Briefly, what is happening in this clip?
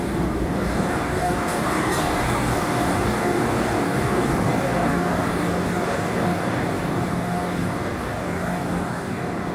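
MBTA Green Line light-rail car running along the track.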